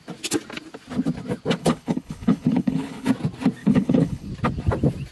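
Irregular clicks, knocks and rubbing from a hand working among the tractor's metal fuel-system parts close to the microphone.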